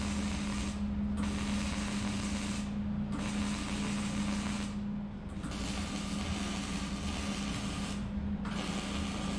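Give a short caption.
Electric arc welding on steel, a crackling hiss that starts and stops.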